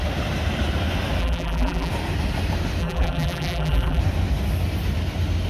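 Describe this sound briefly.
Autorack freight cars of a long freight train rolling steadily past, with the noise of steel wheels running on the rails.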